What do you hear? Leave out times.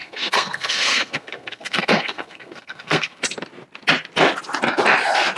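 Cardboard packaging being handled and opened: scissors cutting packing tape.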